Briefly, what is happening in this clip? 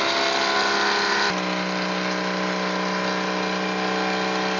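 Old diesel truck's engine pulling on the road, heard from inside the cab.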